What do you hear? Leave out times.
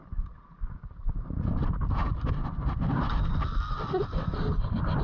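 Wind rumbling and buffeting on the microphone out on open water, rising and falling unevenly.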